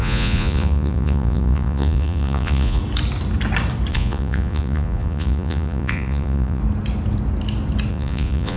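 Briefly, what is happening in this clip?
Hands peeling and handling shell-on seafood (shrimp and mussels): shells crackling and clicking irregularly, with mouth sounds of eating.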